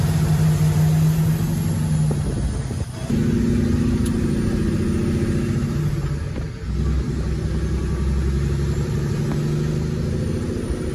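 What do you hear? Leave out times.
Kenworth semi truck's diesel engine pulling along the road, heard from inside the cab.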